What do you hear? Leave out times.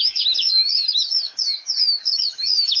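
A dense chorus of small birds chirping and twittering: rapid high notes overlapping without a break, with a few longer whistled notes now and then.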